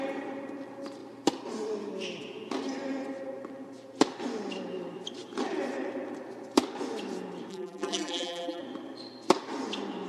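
Tennis ball being struck in a rally on an indoor hard court: four sharp hits about two and a half seconds apart, ringing in the hall, over a low crowd murmur.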